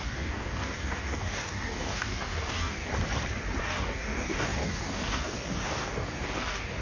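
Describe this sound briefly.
Floodwater sloshing and splashing in irregular bursts around the legs of someone wading through it, with a steady low wind rumble on the microphone.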